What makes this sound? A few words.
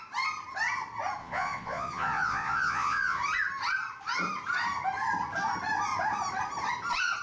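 puppy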